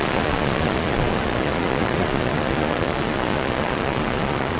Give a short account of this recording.
Breaking waves (waist high surf) and spume early AM, sand beach, Silver Strand, Coronado CA. Recorded Zoom H2N with wind cover, WAVE.